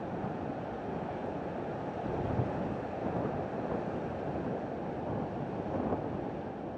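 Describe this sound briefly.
Sea surf breaking and washing over a rocky shore: a steady rush of water with several louder surges as waves come in.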